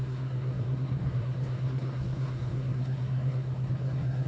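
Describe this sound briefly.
Diesel locomotive engines running with a steady low hum.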